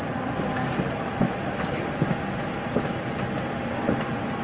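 Station platform ambience heard from inside a stationary Shinkansen car: a crowd murmuring over a steady hum, with short sharp clicks every half second or so.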